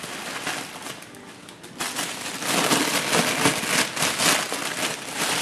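Plastic packaging and bubble wrap around a camera lens crinkling and crackling as it is handled, faint at first and louder from about two seconds in.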